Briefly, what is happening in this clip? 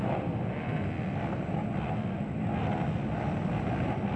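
A pack of motocross dirt bikes running together at the starting gate, their engines making a dense, steady mass of engine noise with small rises and falls as riders blip the throttles.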